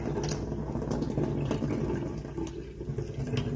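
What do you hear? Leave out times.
Kitchen tap running into a stainless-steel sink.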